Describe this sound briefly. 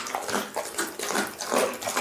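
A pit bull chewing raw meat on the bone close to a microphone: wet smacking and a dense, irregular run of sharp crunches and crackles.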